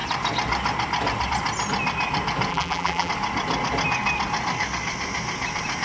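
Small remote-control toy tractor driving over sand, giving a steady rapid chugging pulse of about eight beats a second.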